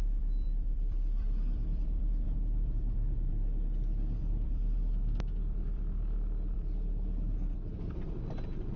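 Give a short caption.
Vehicle engine running steadily, heard from inside a van's cab as it is driven slowly.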